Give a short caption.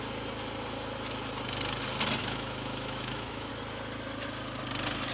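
Battery-electric rail clip applicator machine at work, driving steel elastic rail clips home onto the rail.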